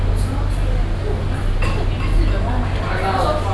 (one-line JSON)
{"title": "Taipei, Taiwan - In the restaurant", "date": "2012-06-04 17:53:00", "description": "In the restaurant, Sony PCM D50 + Soundman OKM II", "latitude": "25.03", "longitude": "121.52", "altitude": "15", "timezone": "Asia/Taipei"}